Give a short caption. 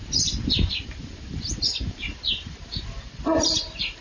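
Small birds chirping.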